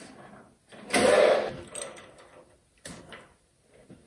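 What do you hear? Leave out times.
Short household handling noises.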